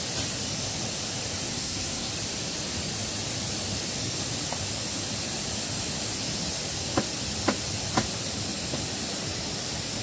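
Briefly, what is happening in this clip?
Steady outdoor hiss with a bright high band running throughout, broken by scattered sharp knocks and clicks from hands-on work around a bamboo chicken coop.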